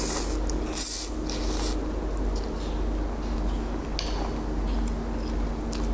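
A person slurping noodles from broth, three quick airy slurps close together, then a few light clicks of chopsticks against the bowl, over a steady room hum.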